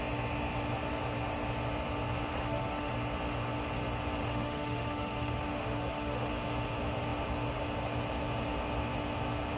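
Bryant heat pump outdoor unit running with a steady hum and a constant whining tone. A few short, faint high chirps come about two and five seconds in.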